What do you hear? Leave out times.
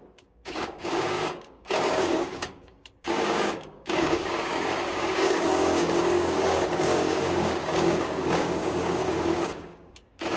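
Cordless drill running a step bit through the sheet-metal panel of an air-conditioner condenser, enlarging a hole to 3/4 inch; the motor runs hard with the bit grinding into the steel.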